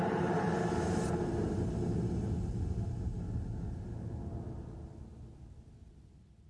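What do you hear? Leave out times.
The closing tail of a drum and bass track: the drums have stopped, leaving a low rumbling bass drone with sustained pad tones.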